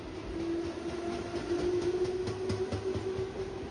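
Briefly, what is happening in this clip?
JR West electric train pulling out and accelerating away: a motor whine climbing steadily in pitch.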